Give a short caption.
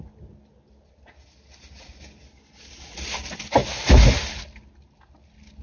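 Plastic grocery bags rustling as they are lifted and set down in a car's trunk, coming in several separate bursts with short knocks between quiet stretches.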